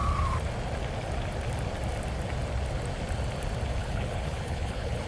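Baitcasting reel spool whirring as line pays out on a cast. Its whine slides down in pitch and stops under half a second in. After that comes a steady hiss with a low rumble.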